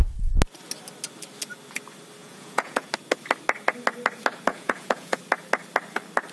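A loud low rumble that cuts off abruptly under half a second in, then, from about two and a half seconds in, an even run of sharp clicks, about five a second.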